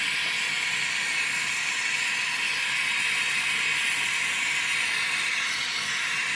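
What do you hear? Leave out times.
Gas brazing torch flame hissing steadily as it heats the copper refrigerant-line joints on a refrigerator compressor to unbraze the pipes.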